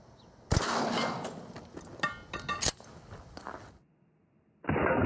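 A 12-gauge shotgun fires a golf-ball slug: one sharp, loud report about three-quarters of a second in, fading out over the next second. A few clicks and a second sharp crack follow about two seconds later. The sound then cuts out, and a dull steady rushing noise begins near the end.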